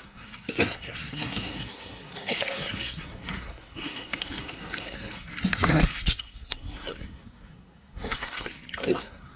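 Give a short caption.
Hooked golden perch splashing and thrashing in shallow water against the rocks, in irregular bursts.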